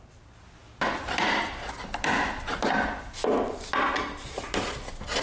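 Hard plastic side covers on a Minn Kota PowerDrive trolling motor mount being handled and worked loose by hand: a run of irregular scrapes, rubs and light knocks starting about half a second in.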